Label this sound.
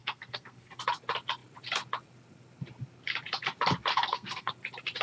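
keyboard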